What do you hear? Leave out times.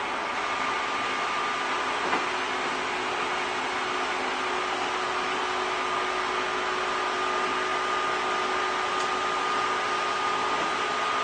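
Running noise inside a JR East 205 series 600 subseries electric train at steady speed: an even rumble and hiss of wheels on rail with a steady whine from the running gear.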